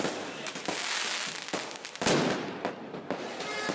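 Aerial fireworks bursting: an irregular run of sharp bangs and crackles over a fizzing hiss, the loudest bang a little past two seconds in.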